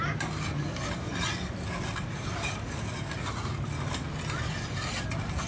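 Two metal spatulas scraping and tapping across the frozen steel pan of a rolled-ice-cream cold plate, spreading the freezing ice cream mix into a thin sheet, in quick irregular strokes. A low steady hum runs underneath.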